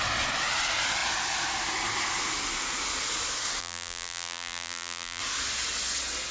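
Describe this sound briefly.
Traffic on a rain-wet city street: tyres hissing on wet asphalt.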